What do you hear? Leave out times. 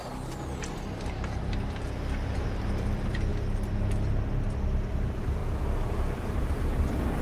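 Swelling rush of a massive volley of arrows flying in.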